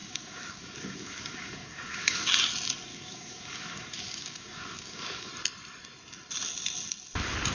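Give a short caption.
Chicken wing pieces sizzling on a wire grill over hot charcoal, with fat crackling and popping now and then.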